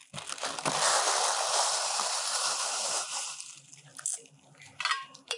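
Tissue paper rustling and crinkling as it is pulled away from a tumbler. It dies down about halfway through, leaving a few light clicks and taps as the cup is handled.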